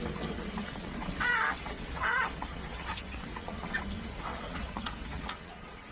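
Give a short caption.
Newborn puppies giving a few short, high, rising squeaks, over a steady high-pitched chirring of insects.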